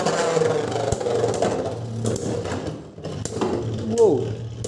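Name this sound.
spinning top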